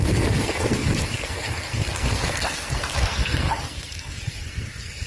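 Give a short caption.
Wind gusting on the microphone, with faint lapping of small lake waves on a stony shore.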